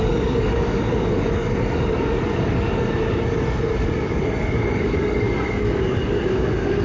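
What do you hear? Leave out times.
Subway train running, heard from inside the car: a steady rumble of wheels on rail with a sustained whine.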